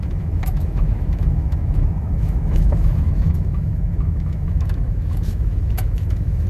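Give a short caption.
Car engine and road noise heard from inside the cabin while driving slowly.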